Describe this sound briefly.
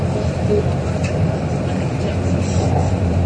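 MRT Putrajaya Line train running along an elevated viaduct, heard from inside the car.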